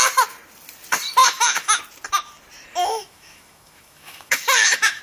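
Baby laughing in high squeals: a long squeal at the start, a run of short laughs about a second in, and another burst near the end.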